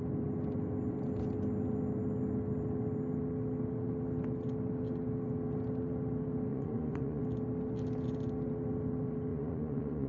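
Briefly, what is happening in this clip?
Inside a MAZ-251 coach cruising at steady speed: engine, drivetrain and tyre noise make a steady drone with a constant whine, and there are a few faint light rattles.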